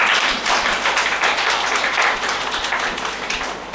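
Applause: a run of hand claps, loudest at the start and dying away shortly before the end.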